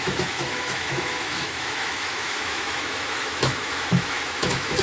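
Portable CNY computerised embroidery machine switched on for testing: a steady hum with a few soft mechanical pulses early on, then several sharp clicks and knocks from about three and a half to five seconds in.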